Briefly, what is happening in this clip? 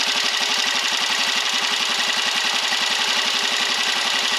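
Honda Dream 4E's single-cylinder four-stroke engine being kick-started: a few short bursts of noise.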